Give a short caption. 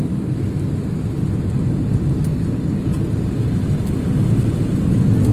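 Steady low rumble of tyre, road and engine noise heard inside a moving car's cabin at highway speed.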